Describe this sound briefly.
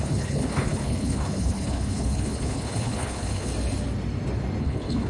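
Construction-site noise: a steady low rumble of engines or machinery.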